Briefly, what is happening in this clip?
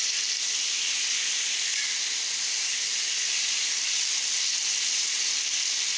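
Oil sizzling steadily on a tawa as halved brinjals shallow-fry in it.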